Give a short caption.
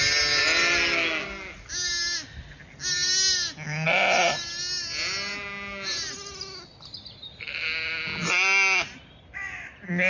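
Zwartbles ewe and her newborn lambs bleating back and forth, about ten calls in turn, some lower and some higher pitched.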